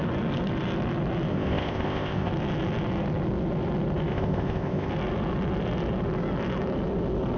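Aircraft in flight overhead, its engine noise loud and steady throughout.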